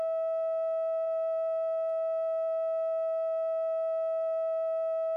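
Broadcast line-up tone on a news tape slate: a single steady mid-pitched tone held without a break.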